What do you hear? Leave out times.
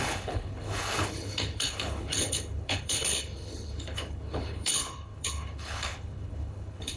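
Irregular metallic clicks and clinks of a socket wrench and extension working on steel cylinder-head bolts as they are tightened by angle on a freshly gasketed head.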